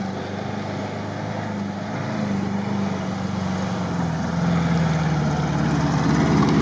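ZAZ-968M Zaporozhets's rear-mounted air-cooled V4 engine running under load as the car climbs a muddy slope on tyre chains. The engine note is steady and grows louder as the car comes closer.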